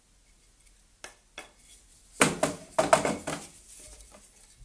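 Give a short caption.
Pieces of freshly cut wooden board being handled.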